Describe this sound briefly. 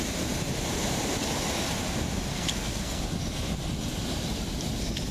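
Ocean surf breaking and washing up the beach, with wind buffeting the microphone in a steady low rumble.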